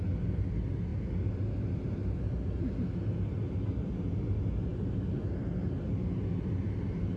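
Steady road and engine noise inside a moving car's cabin: a low, even rumble.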